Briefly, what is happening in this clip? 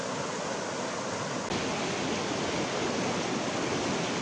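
River rapids rushing over rocks: a steady, even roar of white water.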